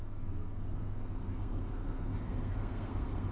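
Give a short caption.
Farm tractor's diesel engine running steadily, a deep even drone heard from the operator's seat.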